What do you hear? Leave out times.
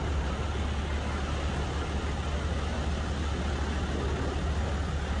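Outboard motors of a ski boat idling in the surf, mixed with steady wave and wind noise.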